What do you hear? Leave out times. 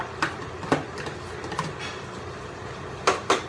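A metal spoon tapping and scraping against a plastic container and the rim of a cooking pot as shredded carrots are knocked into the pot.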